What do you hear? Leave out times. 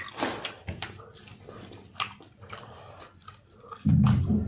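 Close-up eating sounds of a person chewing rice and fried fish eaten by hand: wet mouth smacks, soft bites and crunches, and many small clicks.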